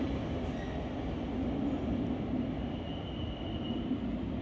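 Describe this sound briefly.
Newag Griffin electric locomotive standing at an underground platform.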